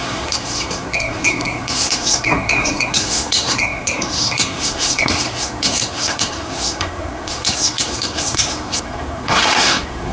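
A cat's paw rapidly patting and scraping around a ceramic mug of water, making many light taps and clinks, some of which ring briefly like the mug being struck. About nine and a half seconds in comes one louder, longer scuff as the paw reaches into the mug.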